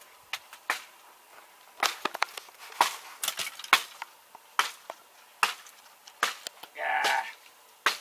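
Dry sticks and brushwood cracking and snapping: about a dozen sharp, irregular cracks, with a short crunching burst near the end.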